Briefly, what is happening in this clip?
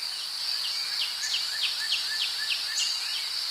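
Birds singing, faintly: repeated trills of quick falling notes, in bouts that come and go, over a steady high drone.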